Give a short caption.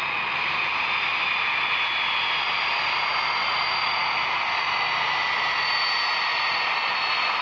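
Airliner jet engines whining, their high turbine tones slowly falling in pitch.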